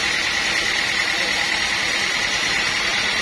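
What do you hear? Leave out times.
Band sawmill blade cutting lengthwise through a teak beam: a steady high whine over a constant hiss.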